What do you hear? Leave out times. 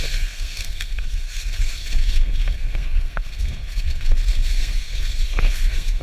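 Mountain bike rolling over a dirt singletrack covered in dry fallen leaves: the tyres crackle through the leaves, with frequent small clicks and rattles from the bike over a steady low rumble.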